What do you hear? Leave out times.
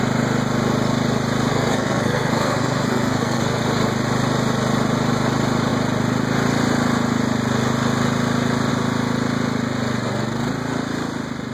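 Craftsman LT1000 lawn tractor's Kohler 16 hp OHV engine running steadily.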